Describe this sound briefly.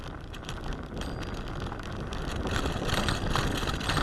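Bicycle ridden over a bumpy dirt track.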